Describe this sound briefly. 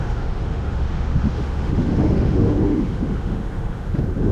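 Car driving slowly: steady low engine and road rumble.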